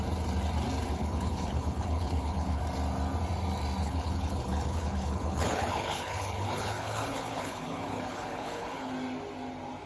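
Two drag-racing cars' engines rumbling loudly on the starting line, then launching at full throttle about five and a half seconds in, the engine note climbing and easing off as they run down the strip.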